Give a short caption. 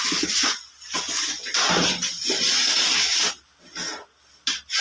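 Metal baking trays of pandesal dough scraping and sliding across the shelves of a deck oven as they are pushed with a long wooden peel, in a series of scrapes with short pauses.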